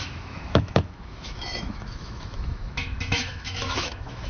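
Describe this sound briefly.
Hand bricklaying: hard clay bricks knocking and clinking against each other as they are lifted off the stack and set down, with a steel trowel scraping through mortar. Many sharp knocks come at irregular intervals.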